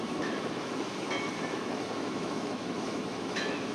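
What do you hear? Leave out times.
A sailboat running under engine power: the motor's steady drone under an even rushing of wind and water.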